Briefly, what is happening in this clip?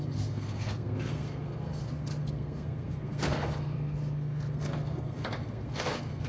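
Sheet-metal evaporative cooler cabinet scraping and knocking as it is tipped over and lowered onto the roof.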